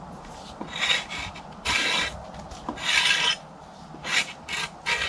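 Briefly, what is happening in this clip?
Knife shaving a wooden pole: a run of about ten scraping strokes of uneven length, some quick and some drawn out, as wood is whittled away.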